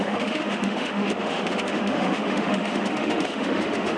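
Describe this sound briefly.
Sea-Doo RXT-X 300 jet ski running at full throttle at high speed, its supercharged three-cylinder engine buried in a steady rush of water spray and wind. Wind and spray buffet the on-board camera microphone in many short hits.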